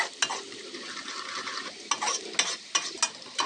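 Chopped onion, ginger and garlic sizzling in hot oil in a metal pot, being fried toward brown, while a metal ladle stirs and scrapes against the pot with repeated sharp clinks.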